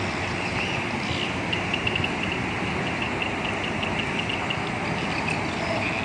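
Double-decker express coach's diesel engine running as the coach creeps forward into its bay, heard as a steady wash of engine and traffic noise. A run of faint high-pitched ticking comes in about one to four seconds in.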